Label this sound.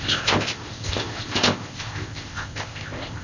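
person moving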